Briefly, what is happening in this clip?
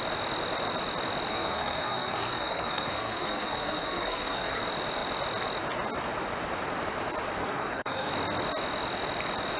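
Night insects, crickets or katydids, chirping.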